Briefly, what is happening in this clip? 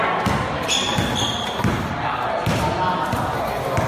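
A basketball being dribbled on a hard gym floor, the bounces ringing in the hall.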